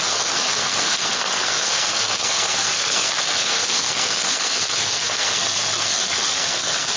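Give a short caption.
Crabs frying in oil and masala in a pan: a steady sizzle with faint pops.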